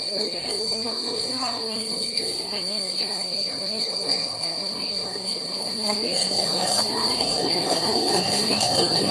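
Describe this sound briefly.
Fade-in intro of the track: a steady high tone, with a fainter overtone above it, held over a busy, shifting background that swells slowly louder.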